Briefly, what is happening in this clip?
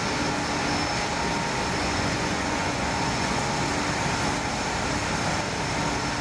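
Textile-waste opening line for making cotton fibre running steadily: the even mechanical noise of its rollers, chain and belt drives and electric motors, with a faint constant high whine.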